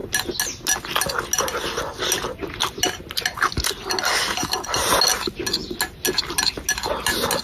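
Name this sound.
chopsticks and bowl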